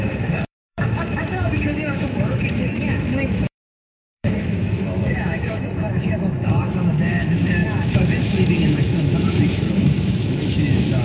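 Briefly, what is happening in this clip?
Car cabin noise at highway speed on a wet road: a steady low rumble of tyres and engine, with muffled radio talk underneath.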